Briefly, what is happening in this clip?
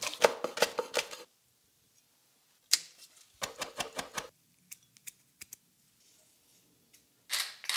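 Kitchen prep sounds.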